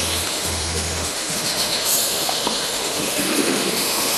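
Tomato chutney with vinegar and sugar simmering in a wok on a gas hob: a faint, steady hiss with a few small ticks.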